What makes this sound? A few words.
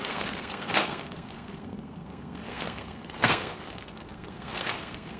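rustling leaves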